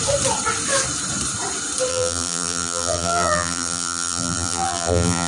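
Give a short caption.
Beef and chickpea stew in tomato sauce bubbling faintly in a stainless steel pan on the stove: a scatter of small pops and blips.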